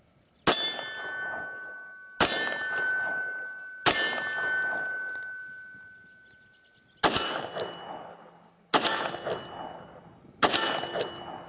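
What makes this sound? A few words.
revolver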